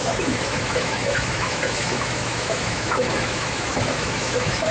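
Water in a shallow terrapin tank: irregular small watery plips and clicks as two ornate diamondback terrapins move and feed on pellets, over a steady low hum.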